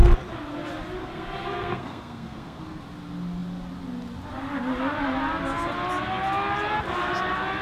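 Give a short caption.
Porsche 997 GT3 rally car's flat-six engine approaching and passing, its note climbing and falling in steps through the gear changes.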